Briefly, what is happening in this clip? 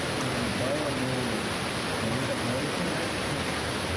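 A steady, even hiss with faint, indistinct voices underneath.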